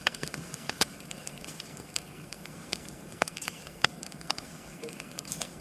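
Small wood fire crackling in a twig-burning wood-gas stove: irregular sharp pops and snaps, a dozen or more scattered unevenly.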